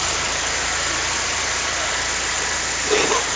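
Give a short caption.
Engine of a power-washing rig running steadily.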